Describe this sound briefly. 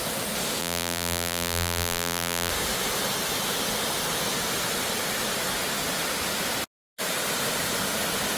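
A waterfall's steady rush of falling water, an even wash of noise with no pauses in the flow.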